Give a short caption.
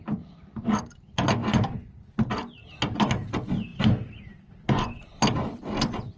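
Adjustable wrench on brass flare nuts at a mini-split outdoor unit's service valves: irregular metal clicks and clanks as the wrench is fitted, turned and repositioned to tighten the refrigerant line connections, with short pauses between.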